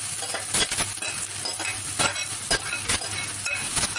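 Onions and spices sizzling in a stainless-steel kadhai while boiled, crumbled potatoes are tipped in and stirred. Sharp metal clinks against the pan ring out about seven times over the steady sizzle.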